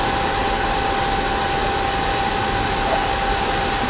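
Steady room noise: an even hiss with one faint, thin steady tone above it, and no other events.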